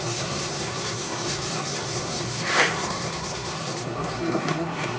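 Sandpaper rubbing back and forth by hand over car paint in wet sanding, a dry hissing scrape that eases off about four seconds in. A steady low hum runs underneath.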